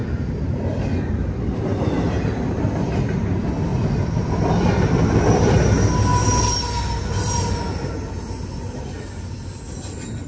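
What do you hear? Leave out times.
CSX double-stack intermodal freight train passing close by: the steady rumble and rattle of container-laden well cars rolling over the rails.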